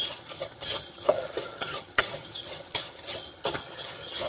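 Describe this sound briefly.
Wooden spatula stirring and scraping a gritty mix of sugar, raisins and chopped almonds around a stone-coated non-stick wok, in quick irregular scrapes and taps.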